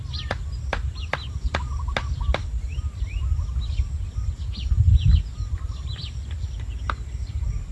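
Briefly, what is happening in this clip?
Birds chirping over a steady high-pitched whine and a low rumble.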